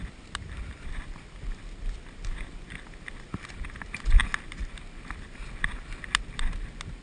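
Hurried footsteps crunching over pine needles and twigs on a forest floor, with clothing and gear rustling and knocking against a body-worn camera. Scattered sharp clicks run through it, and there is a heavier thump about four seconds in.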